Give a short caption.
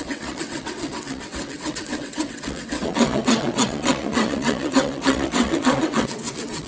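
Hand saw and rasp working a wooden hatchet handle blank clamped in a vise: fast back-and-forth strokes scraping through the wood.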